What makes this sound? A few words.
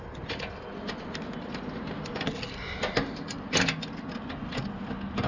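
door lock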